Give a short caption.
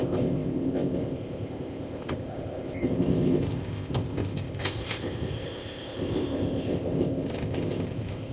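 Train running along the track, heard from inside the driver's cab: a steady low rumble with scattered short clicks. Late on, a brief hiss with a high ringing tone rises over the rumble.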